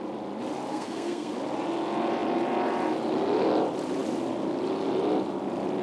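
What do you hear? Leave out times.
Racing powerboats' Holden 253 4.2-litre V8 engines running on a warm-up lap, a steady engine drone with the pitch rising several times as the boats are revved.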